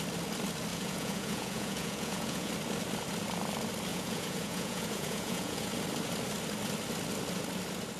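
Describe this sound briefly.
Wright R-3350 Turbo Compound 18-cylinder radial engines of a Lockheed L-1049G Super Constellation running at idle on start-up.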